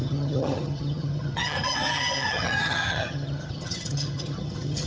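A rooster crows once, one long call starting about one and a half seconds in, over a steady low hum.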